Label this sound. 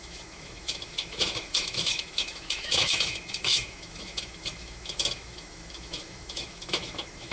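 rat pups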